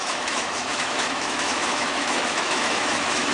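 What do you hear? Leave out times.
Class 66 diesel locomotive and its water train approaching, growing steadily louder over a steady hiss of rain.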